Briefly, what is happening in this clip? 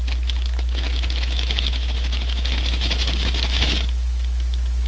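French fries being shaken in a folded paper shaker bag to mix in honey butter seasoning: bouts of rattling paper rustle that stop and start, over a steady low hum.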